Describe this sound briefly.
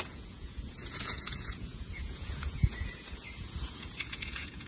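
A steady high buzz of insects, with sharp clicks of dry twigs knocking together as they are stacked onto a fire lay, about nine clicks spread through.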